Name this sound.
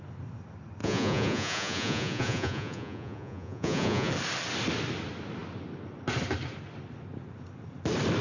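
fireworks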